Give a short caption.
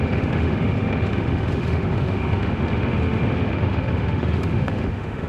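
Optare Solo SR single-deck bus heard from inside the saloon.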